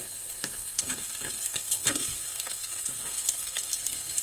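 Sardine-and-egg omelette frying in oil in a pan with a steady sizzle, while a metal spatula and fork scrape and click irregularly against the pan as the set omelette is loosened for flipping.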